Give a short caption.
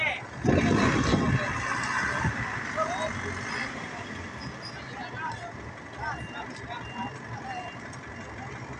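Truck engine running.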